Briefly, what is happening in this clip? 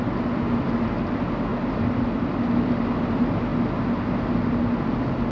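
Steady road and tyre noise inside a moving car's cabin: an even rush with a steady low hum running through it.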